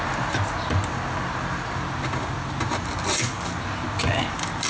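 Kitchen knife cutting a raw carrot on a wooden cutting board: a few soft knocks and one louder crisp cut about three seconds in, then a sharp knock of the blade on the board at the end.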